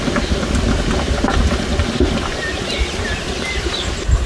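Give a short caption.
Scattered knocks and clinks of large glass preserving jars being lifted from a pot of hot water and set down on a table.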